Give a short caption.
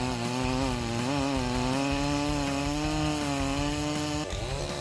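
Dolmar PS-9010 two-stroke chainsaw running at full throttle while its bar cuts through a thick log.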